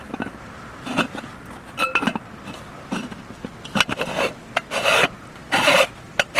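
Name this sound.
scraping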